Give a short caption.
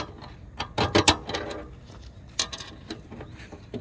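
Camping gear being handled and set up.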